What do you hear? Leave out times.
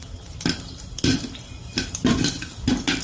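Popcorn popping in hot oil in a covered pot: irregular sharp pops and taps of kernels against the pan and its glass lid, coming in quick clusters.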